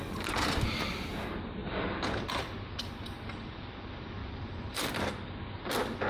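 Heavy glass-paneled doors being pushed open and swinging to: a string of irregular clunks and knocks from the door hardware and frames, over a steady low hum.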